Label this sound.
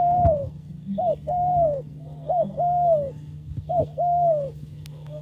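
dove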